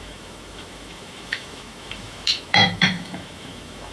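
A small whisky glass set down on the wooden top of a cask, giving a cluster of three sharp clinks and knocks in under a second, a little past halfway.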